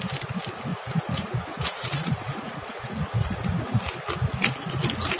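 A small clear plastic accessory bag crinkling as it is handled, with the small mic clip and parts inside clicking against each other in irregular light crackles.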